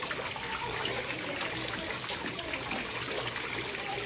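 Water trickling steadily from an ornate stone wall fountain's spout into its stone basin.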